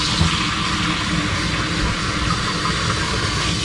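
Kitchen faucet running steadily into a bowl of raw chicken in a stainless steel sink, the water splashing over the chicken as it is rinsed.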